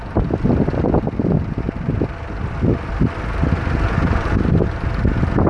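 Vintage tractor engine running as it pulls a mounted plough, fading slightly as the tractor moves off. Irregular gusts of wind buffet the microphone on top of the engine and are the loudest part.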